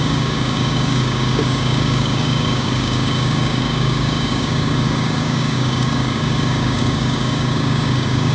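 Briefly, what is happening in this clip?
An engine running steadily at a constant speed, a low unchanging drone.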